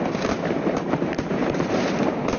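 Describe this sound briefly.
Many aerial fireworks and firecrackers going off at once: a continuous dense crackle of bangs and pops with no pauses.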